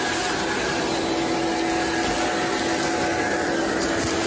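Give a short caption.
Electric blower fan of an inflatable Reaper archway running steadily, a hum over rushing air as it fills the nylon figure.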